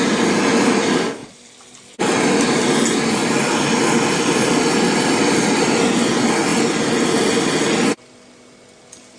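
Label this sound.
blowtorch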